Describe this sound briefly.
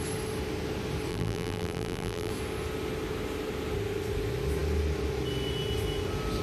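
Trolza-5265.00 Megapolis trolleybus heard from inside the passenger cabin while riding.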